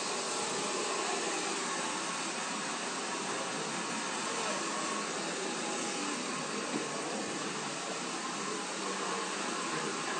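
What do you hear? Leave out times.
Handheld hair dryer blowing steadily while short hair is blow-dried.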